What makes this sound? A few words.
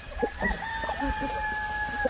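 chicken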